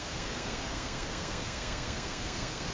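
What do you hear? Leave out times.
Steady, even hiss of recording noise from the camera's microphone, with nothing else standing out.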